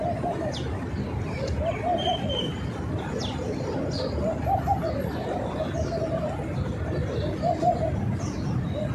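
Pigeons cooing again and again, a low wavering coo every second or two, with short high chirps from small birds over a steady low background rumble.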